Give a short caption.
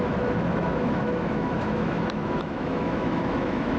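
WAP-7 electric locomotive moving slowly past at close range: a steady low rumble with a constant hum running under it, and a few faint clicks.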